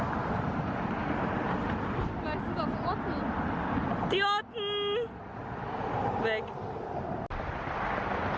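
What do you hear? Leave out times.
Strong wind on the microphone mixed with steady road traffic going by close alongside.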